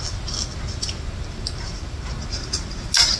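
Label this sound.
doll handling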